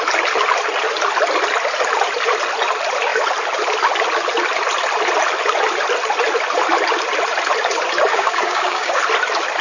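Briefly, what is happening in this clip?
Small stream of water flowing steadily, a continuous fine splashing and trickling without rises or falls.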